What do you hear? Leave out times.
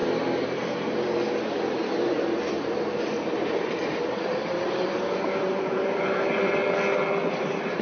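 A passing train's diesel units and yellow passenger cars rolling by on the rails, a steady rumble of wheels on track.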